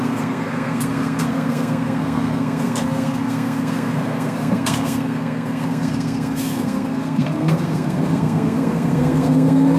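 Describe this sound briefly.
Cummins ISL-G natural-gas engine of a NABI 40-LFW city bus, heard from inside the passenger cabin, running at a steady low pitch, with a few light knocks.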